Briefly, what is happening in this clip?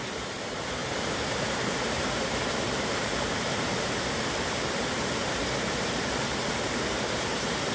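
Small woodland waterfall cascading over rocks into a pool.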